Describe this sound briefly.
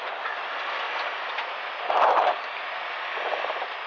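In-cabin noise of a BMW E30 325i rally car at speed, its straight-six engine and tyre and road noise merged into a steady rush.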